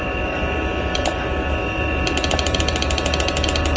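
A computer mouse button clicked once about a second in, then rapidly, about ten clicks a second, through the last two seconds. Beneath the clicks is the steady hum and whine of the running Macintosh IIsi.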